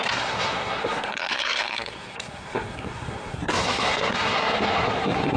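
Aerial firework shells bursting: several sharp bangs, the loudest just under four seconds in, with a hissing crackle about one and a half seconds in and a quick run of small pops near the end.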